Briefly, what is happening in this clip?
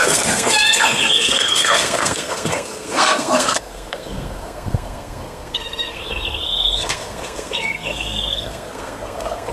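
Farmyard sounds of a rabbit and a dog running on gravel and dirt: scattered scuffs and patters of paws, with short high chirps now and then. The background changes abruptly several times.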